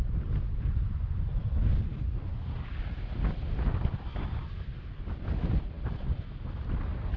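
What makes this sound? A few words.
wind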